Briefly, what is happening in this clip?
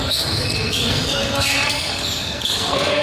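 A basketball being dribbled on a hardwood gym floor, mixed with players' voices, echoing in a large hall.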